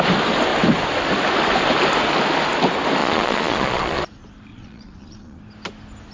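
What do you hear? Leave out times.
Shallow river riffle rushing and splashing around a kayak as it runs through, with a few short knocks.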